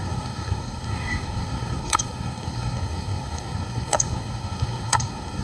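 Computer mouse button clicked four times over faint room hiss: two seconds apart at first, then about a second apart. Each is a sharp click with a softer release click just after it.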